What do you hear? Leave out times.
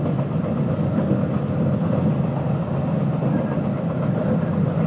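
JR West 221 series electric multiple unit with field-added excitation control running between stations: a steady rumble of wheels on rail and running gear with a faint motor hum.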